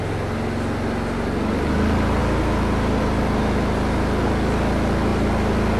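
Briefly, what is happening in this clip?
Loncin X-Wolf 700 ATV engine running under load on a chassis dynamometer during a power-measurement run after an engine-firmware re-flash.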